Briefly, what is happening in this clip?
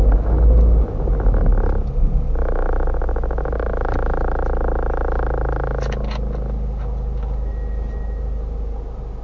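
Road and engine rumble inside a moving car, with many small knocks and rattles from the cabin over the road surface.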